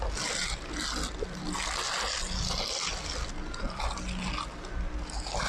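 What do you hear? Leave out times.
A person chewing and crunching food close to the microphone, in irregular bursts.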